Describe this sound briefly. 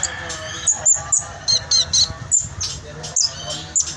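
Konin sunbird chirping in quick runs of high, thin, sharp notes with short pauses between runs. Softer, lower warbling from other birds runs beneath it.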